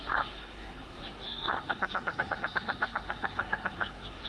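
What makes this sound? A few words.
goosander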